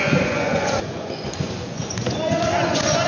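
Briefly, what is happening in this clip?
Basketball game sounds in a reverberant gym: a ball bouncing on a hardwood court while players call out.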